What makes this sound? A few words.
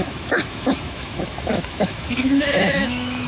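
sheep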